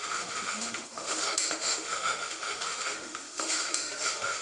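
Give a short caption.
Steel ladle stirring and scraping a thick ground masala paste in a pressure cooker pot, in repeated strokes with short pauses, over a light sizzle as the paste fries in oil to cook off its raw smell.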